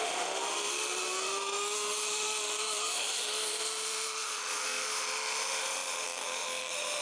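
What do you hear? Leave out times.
Small two-stroke motorcycle engine revving hard, its pitch rising and falling over and over as the throttle is worked.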